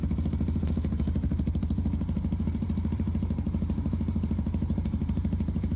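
Yamaha XT660R's 660cc single-cylinder engine running steadily through a Delkevic exhaust with its baffles in, giving an even, rapid thud of exhaust pulses. It cuts off suddenly near the end.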